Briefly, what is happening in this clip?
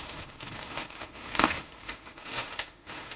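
Clear plastic bag of model-kit sprues crinkling as it is handled and opened, with several sharper crackles along the way.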